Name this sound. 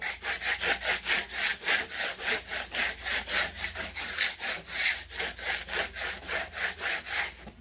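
squeegee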